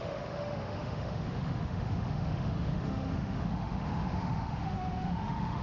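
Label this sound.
road traffic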